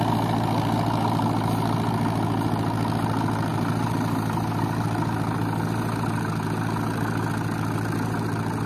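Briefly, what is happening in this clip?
Diesel engines of a farm tractor and a road roller running steadily.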